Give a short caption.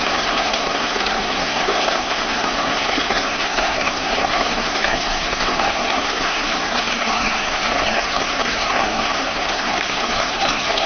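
Steady rushing and trickling of flowing stream water, without a break or change.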